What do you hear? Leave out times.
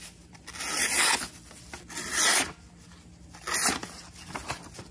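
Repeated hand scraping strokes of an abrasive on the rusted cleaver, as in filing, sanding or honing the metal.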